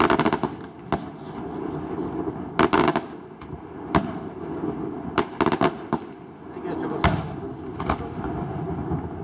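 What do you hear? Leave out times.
Aerial fireworks shells bursting over the water.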